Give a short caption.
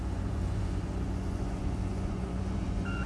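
Heavy diesel earthmoving machinery, a Lonking CDM6225 crawler excavator with a motor grader beside it, running steadily under load.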